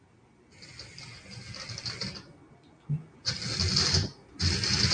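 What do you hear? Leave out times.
Moorebot Scout robot's small geared drive motors and mecanum wheels whirring as it drives and turns on a wooden desk. The whirring comes in three bursts.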